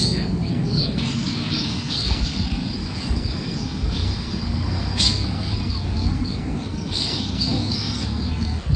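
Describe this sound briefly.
Outdoor countryside ambience with birds calling and chirping.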